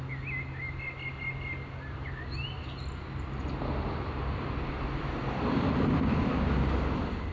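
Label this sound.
church bell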